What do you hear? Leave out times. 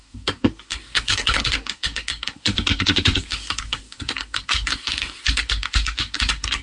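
Typing on an Akko 5075B Plus 75% mechanical keyboard fitted with Akko V3 Cream Yellow linear switches: a fast, continuous clatter of keystrokes with a few short pauses.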